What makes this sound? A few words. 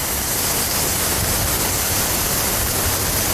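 sizzling patty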